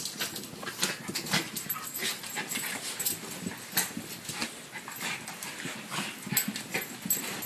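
Cairn terrier and terrier mix play-fighting: faint scuffling on carpet with many short snaps and clicks, and growls.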